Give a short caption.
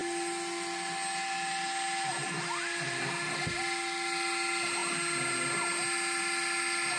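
A Dremel rotary tool running with a steady whine.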